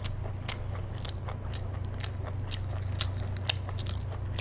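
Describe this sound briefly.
Close-miked eating by hand: mouthfuls of rice and mutton curry being bitten and chewed, with meat pulled off a mutton piece, full of small wet clicks and smacks and a few louder, longer wet sounds.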